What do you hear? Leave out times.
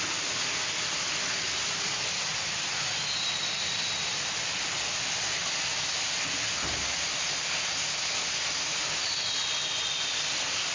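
Steady rushing noise throughout.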